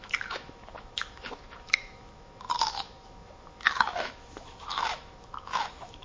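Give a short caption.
A person chewing crunchy food close to the microphone.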